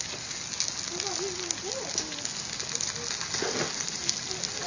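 Bacon sizzling in a cast-iron skillet over a wood fire, a steady hiss full of fine crackles. It cuts off suddenly near the end.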